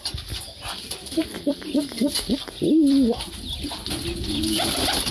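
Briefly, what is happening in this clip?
Domestic pigeons cooing.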